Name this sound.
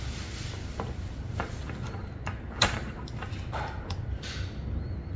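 handling noise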